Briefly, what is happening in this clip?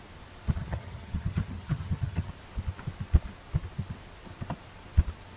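Computer keyboard being typed on.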